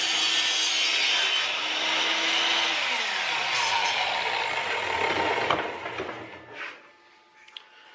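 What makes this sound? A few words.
miter saw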